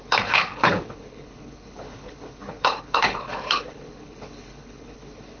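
Metal kitchen knife clinking against a ceramic plate while a slice of cake is cut free: two quick clusters of sharp clicks, one at the start and another about two and a half seconds in.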